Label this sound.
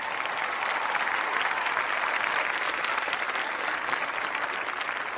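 applause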